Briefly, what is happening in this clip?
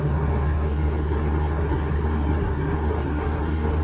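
A 2016 NovaBus LFS CNG city bus running on the road, heard from inside the cabin: its Cummins 8.9 L six-cylinder ISL-G natural-gas engine makes a steady low drone over road noise.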